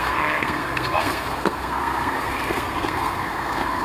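Steady outdoor background noise with faint distant voices, and one sharp knock a little past one and a half seconds in.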